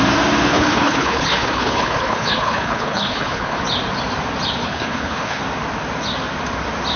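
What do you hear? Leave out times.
Outdoor city street noise.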